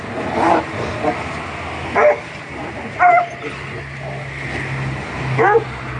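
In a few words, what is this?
dogs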